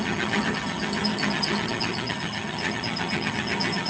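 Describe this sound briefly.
An old drill press running, its motor humming steadily, as the bit is fed down to cut a counterbore into an aluminium cylinder head. A rapid high ticking comes from the cut.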